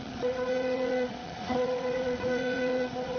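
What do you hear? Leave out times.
CNC wood-carving router cutting a door panel.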